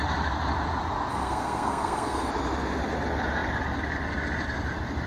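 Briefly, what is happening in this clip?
Diesel locomotives of a departing Amtrak passenger train, a GE Genesis and a Siemens Charger, running steadily with a low engine drone as the train pulls away.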